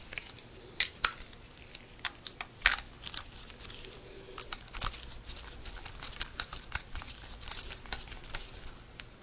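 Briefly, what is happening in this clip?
Light, irregular metal clicks and scrapes of bolts being run by hand into a new oil pump housing on an engine block with a socket on a short extension.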